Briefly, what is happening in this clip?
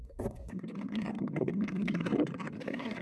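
A rusty iron skeleton key being scraped with a knife blade against a wooden board, in repeated scratchy strokes.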